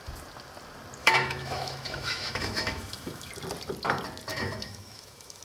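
Samosas deep-frying in a wok of hot oil with a steady sizzle. About a second in, a stainless steel skimmer goes into the oil: the sizzling gets louder, with several sharp metal clicks and scrapes against the pan as the samosas are lifted out, then it eases off near the end.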